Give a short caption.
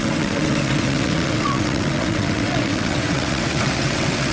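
Heavy diesel machinery running steadily, its engine note shifting a few times.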